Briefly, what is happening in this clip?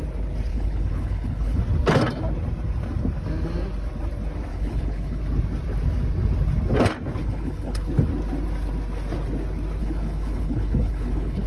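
Steady low rumble of wind buffeting the microphone.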